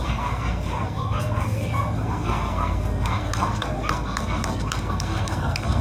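A dog barking now and then over background chatter, with a quick run of sharp taps in the second half.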